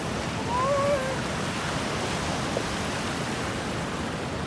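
Steady wash of surf breaking on the beach, with a brief wavering call about a second in.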